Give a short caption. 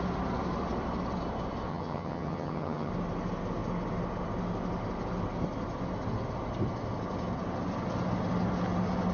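DB class 218 diesel-hydraulic locomotive standing with its engine idling: a steady, even engine hum.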